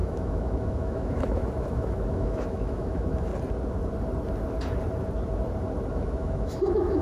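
Theatre auditorium sound from a phone in the audience rows: a steady low rumble and hum with a few faint ticks, and a short louder sound about six and a half seconds in.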